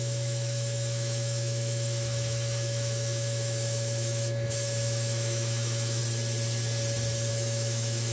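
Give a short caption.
Abrasive blast cabinet in use, the blast gun hissing steadily as it strips old paint from small model-truck parts, over a steady machine hum.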